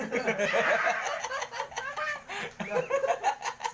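People laughing heartily, in repeated choppy bursts.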